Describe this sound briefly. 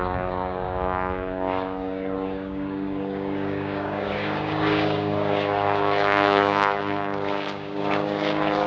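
Pitts Special aerobatic biplane's piston engine and propeller droning through a display routine.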